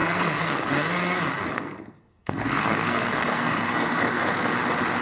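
Electric mixer-grinder (mixie) running at speed, blending cake batter with sugar and custard powder. About two seconds in, the motor winds down to a stop, then starts again abruptly and runs on steadily.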